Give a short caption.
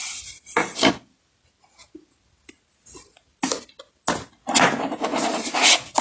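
Cardboard smartphone packaging being handled: card inserts and the paper tray slide and scrape against the box, in short rustles.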